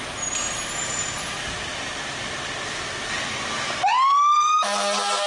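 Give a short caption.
Fire ladder truck pulling out with a steady engine noise.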